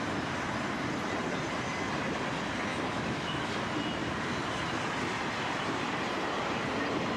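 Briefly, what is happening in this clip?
Freight train passing close by.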